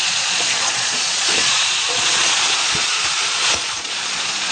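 Marinated mutton pieces and fried potatoes sizzling in hot spiced oil in a kadai, a steady frying hiss, with a few knocks of the spatula against the pan.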